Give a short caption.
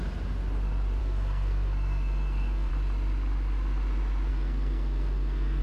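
Diesel engines of asphalt compaction rollers running steadily.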